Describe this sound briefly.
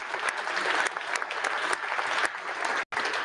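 Audience applause, many people clapping together.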